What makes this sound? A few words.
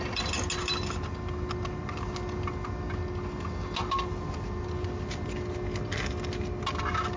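car wash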